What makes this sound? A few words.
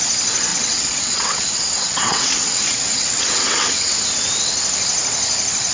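insects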